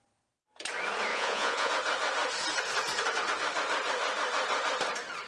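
An engine starts suddenly about half a second in and runs loudly and steadily, then fades out near the end.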